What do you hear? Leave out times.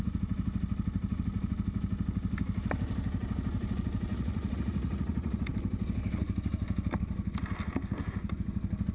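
Yamaha Ténéré motorcycle engine running steadily, with a few short knocks.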